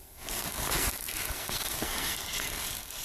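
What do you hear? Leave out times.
Spinning reel on an ice-fishing rod being cranked.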